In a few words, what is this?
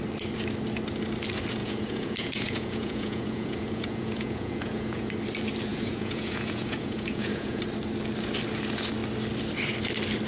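revolver parts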